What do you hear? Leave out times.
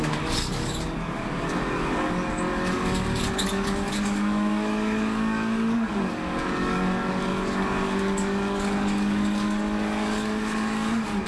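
Renault Clio 182's 2.0-litre four-cylinder engine racing at full throttle, heard from inside the stripped cabin.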